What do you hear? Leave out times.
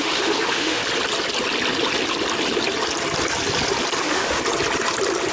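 Water rushing and trickling along the hull of a moving kayak, with a faint steady hum underneath.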